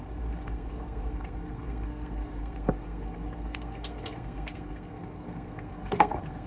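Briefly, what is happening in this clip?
Liquid bubbling at a boil in a pot on the stove, a steady bubbling with small pops over a faint steady hum.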